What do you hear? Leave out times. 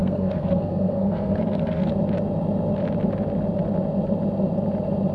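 Yamaha Tracer motorcycle engine running at a steady cruising speed, heard from the riding bike.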